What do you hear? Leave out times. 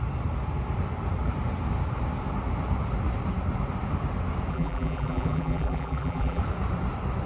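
PATCO Speedline rapid-transit train running on its rails, heard from inside the front car.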